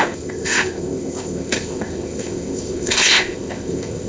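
A metal spoon stirring chicken salad in a large bowl: soft squishing of the mixture with a few separate scrapes and clinks of the spoon against the bowl, the loudest a little after three seconds in, over a steady low background hum.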